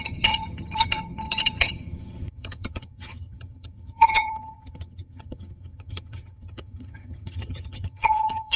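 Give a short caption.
Metal drum-brake parts (shoes, springs, drum) clinking and scraping as they are handled and fitted, with short ringing pings over a steady low hum.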